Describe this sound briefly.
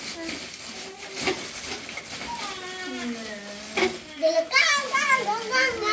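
Family members and young children talking in a small room, with a few sharp clicks or knocks between the voices.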